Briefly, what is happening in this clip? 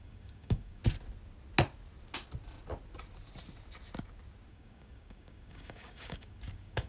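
Trading cards being handled: a scattered run of light taps and snaps of card stock as cards are flicked through and set down.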